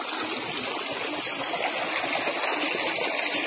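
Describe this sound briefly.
Shallow stream trickling and running over rounded stones, growing steadily louder.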